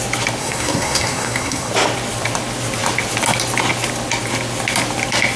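Small irregular clicks and ticks of a wall light switch and its copper wires being handled and fitted, growing more frequent near the end, over a faint steady low hum.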